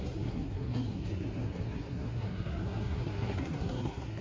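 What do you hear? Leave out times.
Double-stack intermodal well cars of a freight train rolling past at speed: a steady, loud rumble of steel wheels on the rail.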